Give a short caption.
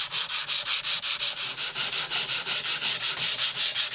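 Sandpaper rubbed by hand along the rusty steel blade of an antique drawknife, in fast, even back-and-forth strokes.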